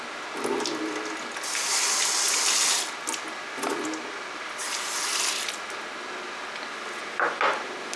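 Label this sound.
water tap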